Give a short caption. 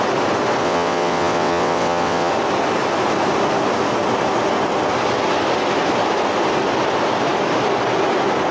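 Steady, loud rushing factory noise with no distinct hammer blows.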